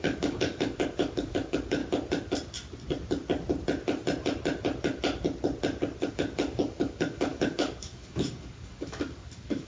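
Paddleball toy: the rubber ball on its elastic string tapping the paddle in a fast, steady rhythm, several hits a second, with a short break about two and a half seconds in. A little past halfway the rhythm breaks down into a few scattered taps as the ball is missed.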